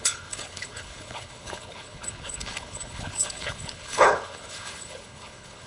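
A basset hound puppy gives one short bark about three and a half seconds in, against light rustling and clicks of footsteps and handling on grass.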